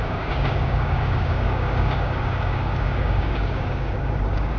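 ED4MKU electric multiple unit running slowly towards the listener, a steady low rumble from its wheels and running gear, with a few faint clicks as the wheels pass over rail joints and points.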